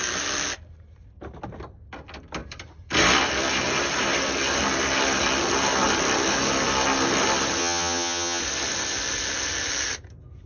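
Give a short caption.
Cordless power tool running at steady speed, unscrewing the bolts that hold the radiator fan assembly.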